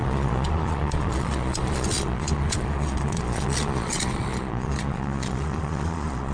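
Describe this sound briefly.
Steady low drone of highway traffic, with many sharp snaps and crackles of dry twigs being broken and handled to build a small fire, mostly in the first two-thirds.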